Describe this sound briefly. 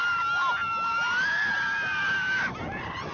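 Roller coaster riders screaming.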